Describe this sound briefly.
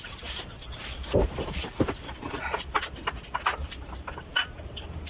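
Chewing and crunching raw vegetables close to the microphone, in scattered small clicks and crackles.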